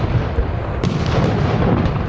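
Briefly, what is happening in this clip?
Aerial fireworks shells bursting overhead.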